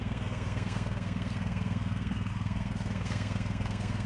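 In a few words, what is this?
snowblower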